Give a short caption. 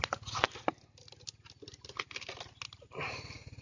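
Wind buffeting the microphone in a low, fluttering rumble.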